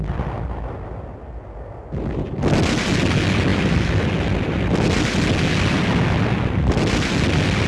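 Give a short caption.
Artillery shells bursting in a heavy barrage.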